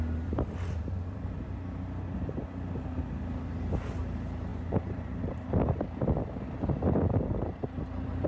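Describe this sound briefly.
A small open vehicle's engine running steadily on the road, with wind on the microphone.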